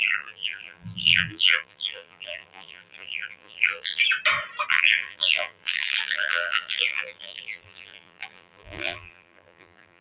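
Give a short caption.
Budgerigars chirping and chattering in quick runs of short, high notes.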